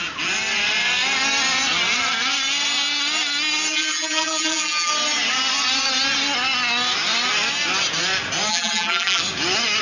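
Several gas-powered 5th-scale RC off-road trucks racing, their small two-stroke engines revving up and down and overlapping. One holds a steady high pitch for a couple of seconds near the middle.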